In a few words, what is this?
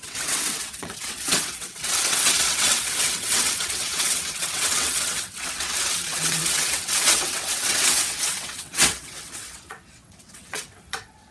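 plastic packaging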